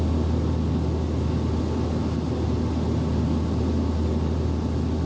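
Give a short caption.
Inside the cabin of a Dash 8-Q300 climbing after take-off, its Pratt & Whitney Canada PW123 turboprops and propellers make a steady low drone.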